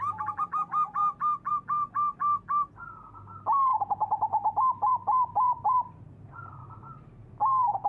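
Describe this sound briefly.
Zebra dove (perkutut) cooing.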